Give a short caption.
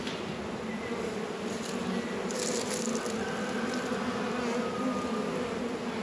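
Honeybees buzzing around an opened hive, a steady hum.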